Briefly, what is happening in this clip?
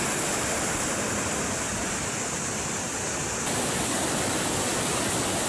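Waterfall pouring over a rock ledge into a churning pool in a narrow gorge: a loud, steady rush of falling water.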